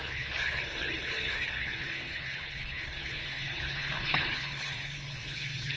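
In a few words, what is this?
propeller aircraft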